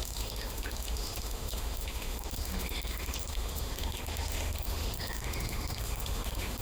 This is a completely abandoned pond. You can access it crossing brambles. It's a quiet place, in the back of the gardens. Sound of the rill, giving water to the pond, and children playing on a hot saturday evening.